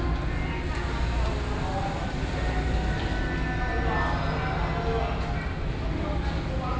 Toucheng Station, Taiwan - In the station hall
In the station hall, Train stop noise, Binaural recordings, Zoom H4n+ Soundman OKM II